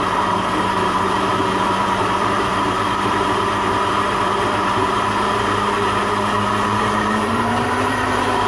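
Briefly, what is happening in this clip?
Electric blender motor running steadily under load, grinding soaked mash and moong dal with a little water into a thick batter.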